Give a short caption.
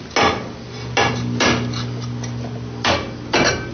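Metal clanks and knocks from a molding flask being knocked apart and a fresh casting shaken out of the molding sand. About ten sharp clanks are spread through.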